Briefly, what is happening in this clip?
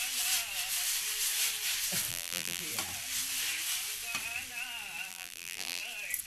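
Chow mein noodles sizzling in hot oil in a frying pan, with a metal spatula stirring and scraping them and making small clicks.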